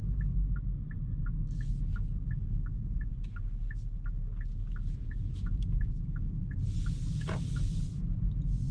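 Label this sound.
turn signal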